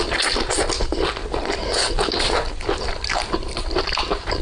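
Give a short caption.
A person chewing and crunching food close to a clip-on microphone, with many crisp crunches in quick succession.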